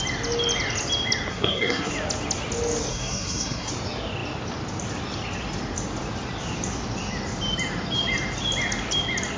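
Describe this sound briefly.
Outdoor birdsong over a steady low background noise.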